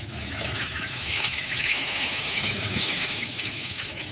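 A jet of water from a hose spraying onto a motorcycle's rear wheel, mudguard and footrest as it is washed: a steady hissing gush that grows louder about a second in.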